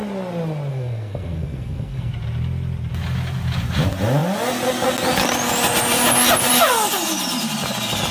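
A revving car-engine sound that drops in pitch at the start, rises again about three and a half seconds in, holds a steady note for a couple of seconds and then falls away, as if a car speeds up and slows down.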